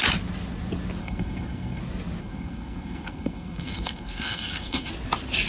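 A brief rustle of card handling right at the start, then faint crinkling of thin plastic and small clicks from about three and a half seconds in, as a clear plastic card sleeve is pulled from its packet.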